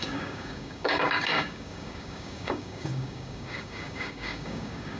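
Wooden parts being handled and set against a wooden frame: a quick cluster of light knocks and clicks about a second in, a fainter click a little before three seconds, and soft rubbing of wood on wood between them.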